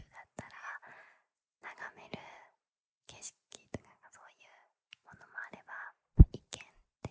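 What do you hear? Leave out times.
A woman whispering in Japanese close to a handheld recorder's microphones, with many small clicks and a few sharp low thumps between phrases.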